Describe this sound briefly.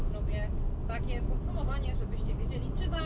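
A woman talking over the steady low rumble of a truck's engine and tyres heard inside the cab while driving.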